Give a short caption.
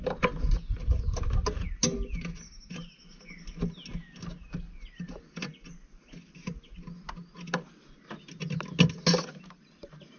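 A screwdriver and fingers clicking, tapping and scraping on the plastic clips and fittings behind a Triumph Tiger 800's headlight as they are worked loose, many irregular sharp clicks.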